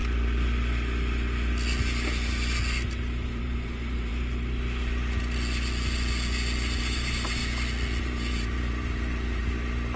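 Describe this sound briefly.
Yamaha outboard motor running steadily at trolling speed, a constant low drone, with the wake's water rushing and hissing close by.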